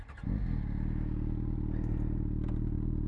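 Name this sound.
motorcycle engine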